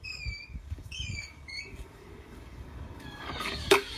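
Steel swing gate squealing and creaking as it is pushed open by hand, its automatic opener arm disengaged for manual operation, with two loud squeaks near the end. Birds chirp a few times in the first two seconds.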